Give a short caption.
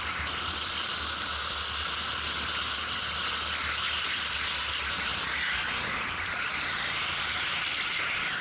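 Racing kart engine running on track, heard from a helmet-mounted camera under heavy wind rush, with its higher engine note coming and going.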